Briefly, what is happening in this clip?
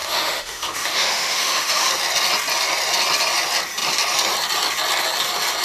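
Stanley No. 8 plane blade being ground on a treadle-driven sandstone grinding wheel.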